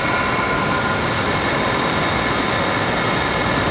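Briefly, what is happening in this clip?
A 2x72 belt grinder running, its motor humming steadily under the hiss of the belt.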